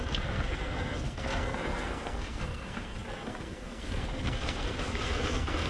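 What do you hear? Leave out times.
Mountain bike descending a dirt bike-park trail: wind rushing over the camera microphone and tyres rolling on dirt, with scattered short knocks from the bike over bumps.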